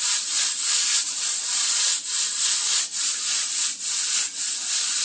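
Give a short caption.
Stainless steel pressure cooker venting steam through its lid valve: a loud, steady hiss that wavers rapidly in level, the sign that the cooker is up to pressure.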